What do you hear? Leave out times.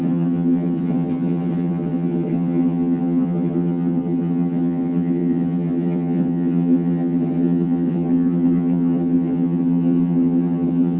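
Airliner's jet engines at takeoff thrust, heard from inside the passenger cabin as a loud, steady drone with a faint steady whine above it, during the climb just after liftoff.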